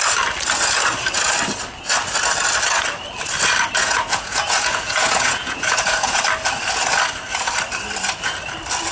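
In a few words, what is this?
footsteps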